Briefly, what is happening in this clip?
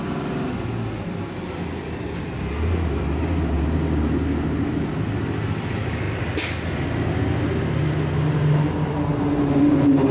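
A vehicle engine rumbling, growing steadily louder.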